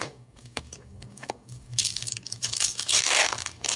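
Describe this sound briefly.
Trading cards being handled, with scattered light clicks and flicks.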